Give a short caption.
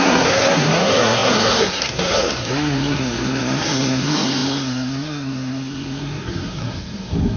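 Enduro motorcycle engine being ridden hard.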